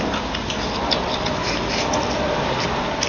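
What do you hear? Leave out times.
A person eating with chopsticks: close chewing and small clicks of chopsticks against a bowl, over a steady background hiss.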